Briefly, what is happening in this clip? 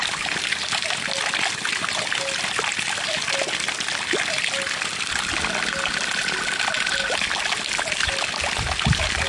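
Water from a fountain jet falling as droplets and splashing steadily into a pond.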